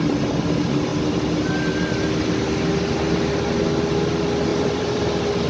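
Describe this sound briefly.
A vehicle's engine running steadily with tyres on a gravel road, heard from inside the cab; the engine hum rises slowly in pitch.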